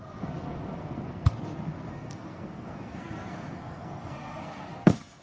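Aerial firework shells bursting: a sharp bang about a second in and a louder bang near the end, with a faint pop between them. A steady rushing background noise runs underneath.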